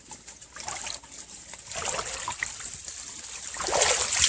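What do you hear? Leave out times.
Shallow forest stream trickling, with a few short splashes in the first part.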